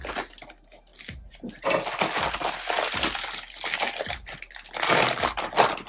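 Plastic Doritos chip bag crinkling as a gloved hand rummages inside it for chips. The crackling is scattered at first and turns dense and continuous from about one and a half seconds in.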